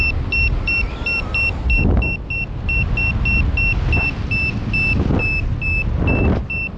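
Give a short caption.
Paragliding variometer beeping rapidly in short, evenly spaced high beeps, the climb tone that signals the glider is rising in lift.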